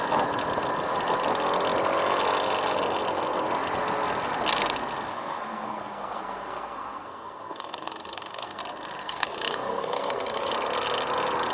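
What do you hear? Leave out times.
Motorcycle engine running under way, its pitch rising and falling with the throttle over wind and road noise.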